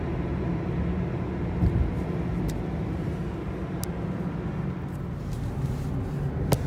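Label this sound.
car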